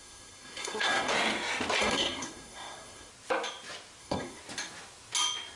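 Handling noises at a floor drill press. A rustling clatter comes about a second in, then a few separate sharp clicks, the last a short metallic clink with a brief ring.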